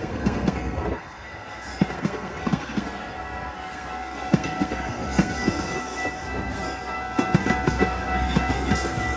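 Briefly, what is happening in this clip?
Metra diesel commuter train running through the station.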